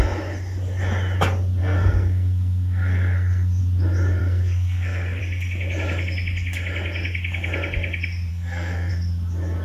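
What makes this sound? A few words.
footsteps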